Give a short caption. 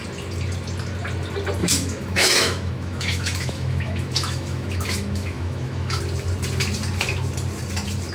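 Shower water spraying into a tiled shower stall.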